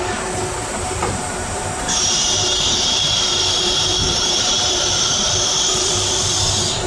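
Compressed air hissing hard at the CNC router's spindle during an automatic tool change. It starts abruptly about one and a half seconds in and cuts off sharply near the end, over the machine's steady hum.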